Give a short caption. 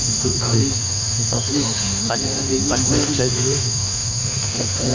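A steady high insect chorus, with a newborn monkey's short, wavering cries repeated over it.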